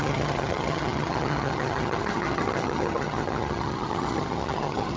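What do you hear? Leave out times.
A diesel train passing.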